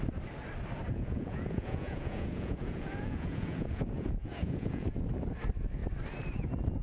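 Surf breaking and washing up the beach, under heavy wind noise on the microphone, with faint distant shouts of people in the water.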